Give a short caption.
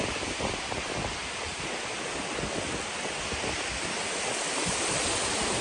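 Ocean surf: shallow waves washing in over the sand at the water's edge, with breakers farther out, making a steady rushing hiss.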